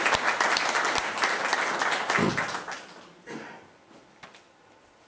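Audience applauding, dying away about two and a half to three and a half seconds in.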